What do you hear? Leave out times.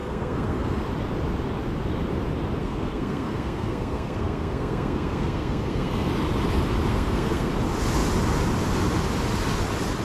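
Sea waves breaking and washing over rocks close below, surging up a few times, with wind buffeting the microphone throughout.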